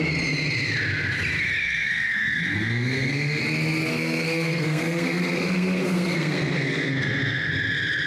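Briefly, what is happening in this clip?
Lada sedan's engine revving hard as the car slides sideways.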